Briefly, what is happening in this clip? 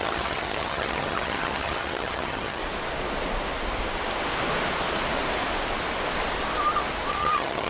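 Ocean waves washing on a shore in a steady, continuous wash with gentle swells in level.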